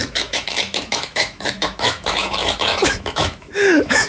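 A person moving restlessly in an upholstered armchair: a run of irregular rustles, scratches and taps, with a short voice-like sound about three and a half seconds in.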